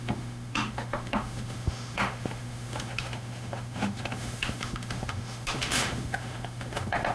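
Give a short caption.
Scattered light clicks, taps and scrapes as a bent-wire hook and fingers work inside the filler opening of a plastic two-stroke trimmer fuel tank, fishing out the fuel line, over a faint steady low hum.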